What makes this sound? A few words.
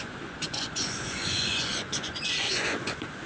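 pen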